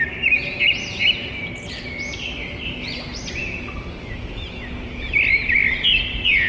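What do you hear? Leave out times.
Birds chirping and calling in quick high notes.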